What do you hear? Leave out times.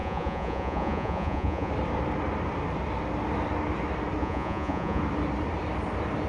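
Cabin noise of an MTR M-Train metro car running between stations: a steady loud rumble of wheels on rail and running gear, with a faint steady tone in the background.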